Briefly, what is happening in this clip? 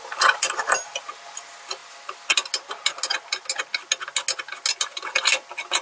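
Metal parts and hand tools clinking, tapping and scraping while a Makita 7100-B electric chisel chainsaw is taken apart: a string of separate clicks and knocks with short pauses.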